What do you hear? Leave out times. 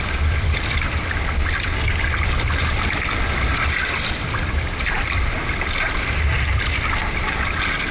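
Kayak paddle strokes on calm water.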